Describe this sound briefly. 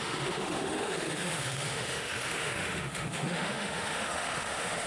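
Minitrains 009 Brigadelok model locomotive running along the layout track: its small electric motor whirring, with wheels clicking on the rails, a smooth-running mechanism.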